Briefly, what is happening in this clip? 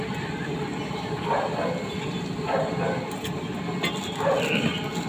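Roadside street noise: a steady traffic rumble.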